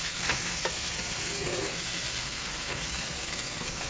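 Chopped onions and spring onion stalks sizzling in hot oil in a frying pan, with a wooden spoon stirring and scraping the pan a few times in the first second or so.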